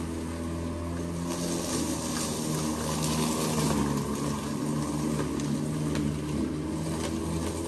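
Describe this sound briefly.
Makita XML11 36-volt (18V X2) cordless lawn mower running.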